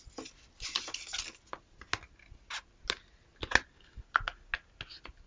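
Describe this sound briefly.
Handling sounds as a clear plastic case is fitted onto a Poco X3 NFC smartphone.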